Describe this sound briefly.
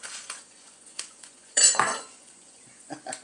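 Cardboard shipping box and its packing being handled and opened: scattered rustles, taps and small knocks.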